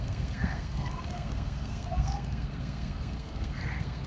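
Pokku vada fritters frying in hot oil in a wok over a wood fire, a faint sizzle over a steady low rumble. A few short bird calls come and go through it.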